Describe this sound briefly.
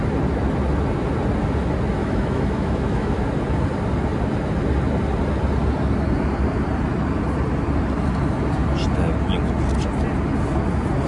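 Steady airliner cabin noise, a constant low rumble and rush of air, with a few faint light ticks over it.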